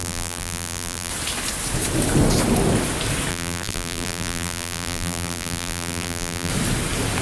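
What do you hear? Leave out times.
Steady rain falling during a thunderstorm.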